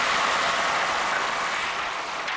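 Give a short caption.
Sawmill machinery running.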